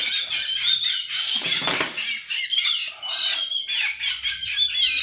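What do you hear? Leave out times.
Hand-fed young drongo chicks begging for food with a continuous run of shrill, wavering high-pitched calls.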